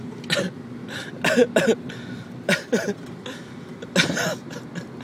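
Four short bursts of coughing over the steady low hum of a car cabin on the move.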